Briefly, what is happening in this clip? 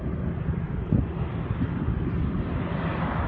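Jet airliner on final approach, its engine noise growing louder as it nears, over a gusty low rumble of wind on the microphone.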